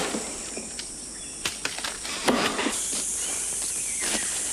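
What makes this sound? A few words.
insects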